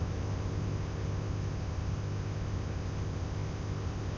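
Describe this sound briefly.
Cessna 172M's four-cylinder Lycoming engine and propeller running steadily in cruise, a constant low drone heard inside the cabin.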